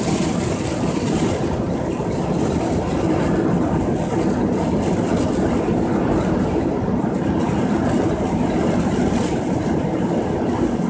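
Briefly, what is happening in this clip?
Steady road noise of a vehicle cruising at highway speed, heard from inside the cabin: a continuous engine and tyre drone.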